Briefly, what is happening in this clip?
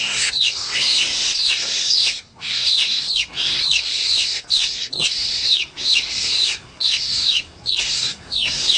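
Mongoose lure call (pikat garangan) played loud.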